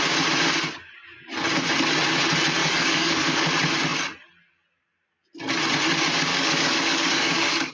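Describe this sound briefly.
Electric sewing machine stitching in three runs.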